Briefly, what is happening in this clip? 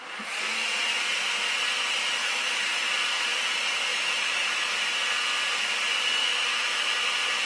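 Countertop glass-jar blender running steadily, puréeing cooked brown rice and carrot with water into a thick cream.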